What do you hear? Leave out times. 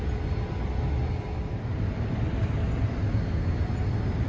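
Steady cabin noise of a Boeing 787-8 on approach, heard beside its Rolls-Royce Trent 1000 engine: a deep rumble of engine and airflow with faint whining tones that shift slightly in pitch.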